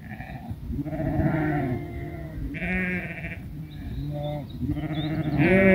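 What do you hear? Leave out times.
A flock of sheep bleating, one call after another with some overlapping.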